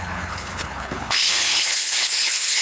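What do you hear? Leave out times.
Porter-Cable angle grinder grinding down a weld on the steel cab mount of a truck frame.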